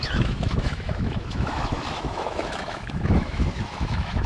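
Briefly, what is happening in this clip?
Wind buffeting the microphone in uneven gusts, with choppy sea water splashing against a drifting jetski.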